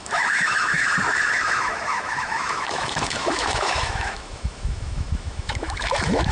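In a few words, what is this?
fish splashing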